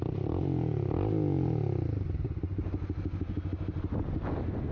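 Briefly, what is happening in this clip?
2022 Honda CB300R's single-cylinder engine through a Two Bros Hurricane slip-on exhaust.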